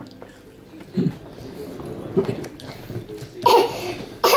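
A baby nearly a year old making short vocal sounds: a few quiet ones, then two louder, sharper ones near the end.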